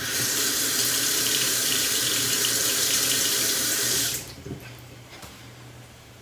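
Bathroom sink faucet turned on and left running for about four seconds, then shut off, with small knocks of handling before and after.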